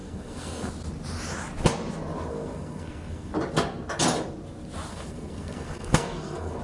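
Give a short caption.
Rustling and shifting on a padded treatment table as a leg is lifted and moved, in several short clusters, with three single sharp clicks scattered through.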